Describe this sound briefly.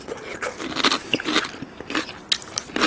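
Close-miked mukbang eating sounds.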